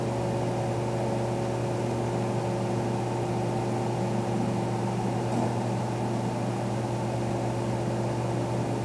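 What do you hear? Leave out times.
Steady low electrical hum with a few held tones above it and a constant hiss.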